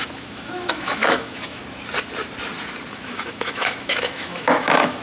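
Hands opening a small cardboard essential-oil box and taking out the glass bottle: scattered light clicks, scrapes and rustles, with sharper taps about three and a half and four and a half seconds in.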